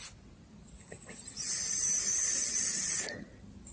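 A pencil scratching on paper for about two seconds as a child-sized cursive letter s is written, with a few faint taps of the pencil touching the paper before it.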